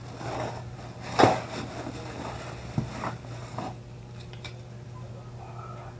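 Bicycle hub parts being handled on a wooden workbench: one loud clack about a second in, then a few lighter knocks and scrapes.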